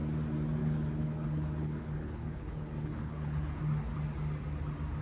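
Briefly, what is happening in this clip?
A steady low motor hum runs throughout.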